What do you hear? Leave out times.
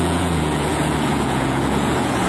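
Diesel engine of a loaded lorry running at low speed as it crawls through the mud ruts past close by.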